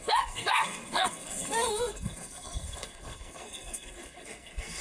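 A dog barks three times in quick succession, followed by a short wavering whine.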